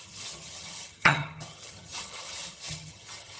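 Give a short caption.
Clear plastic bag crinkling and rustling as dough inside it is pressed flat by hand and rolled out with a wooden rolling pin on a granite countertop, with several sharp knocks spread through it.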